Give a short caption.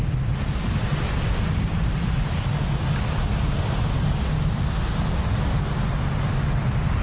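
Ocean surf washing onto a beach, the hiss of the water swelling and fading as waves come in, over a constant low rumble of wind on the microphone.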